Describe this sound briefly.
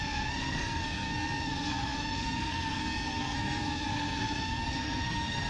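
The brushless motors and ducted propellers of a GEPRC Cinelog 35 cinewhoop FPV drone whine steadily in flight. The high tone rises and dips slightly with throttle, over a low rushing noise.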